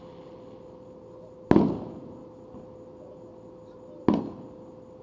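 Aerial fireworks shells bursting: two sharp booms about two and a half seconds apart, each trailing off over about half a second, with a steady faint tone underneath.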